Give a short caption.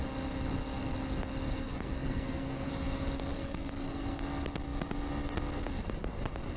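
Motorcycle engine running while riding, over a steady rushing noise.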